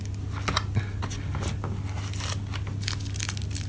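Small clear plastic parts bag crinkling and rustling as fingers handle it, with scattered light clicks that grow busier in the second half.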